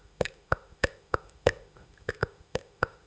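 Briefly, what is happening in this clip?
ASMR 'tk tk' mouth sounds.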